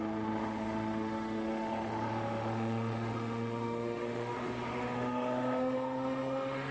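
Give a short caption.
Shorts 360's Pratt & Whitney PT6A-65AR turboprop engines and propellers running, heard from the cockpit: a drone of several steady tones.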